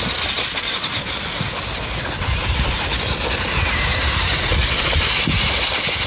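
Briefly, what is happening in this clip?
The small electric motor and plastic gears of a cheap four-wheel-drive RC rock crawler whirring steadily as it drives over sandy ground.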